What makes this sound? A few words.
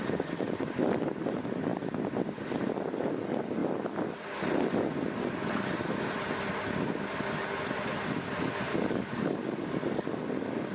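truck engine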